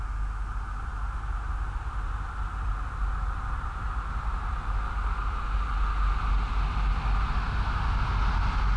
national moment of reflection ... minute's silence in memory of the queen ... went out and placed a xlr sass on bench to zoom h5 ... just to mark the passing of this moment ...
England, United Kingdom, September 2022